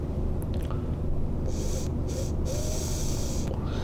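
A man taking a draw on an e-cigarette and breathing out the vapour. A few faint clicks come about half a second in. In the second half there is an airy, breathy hiss, broken twice.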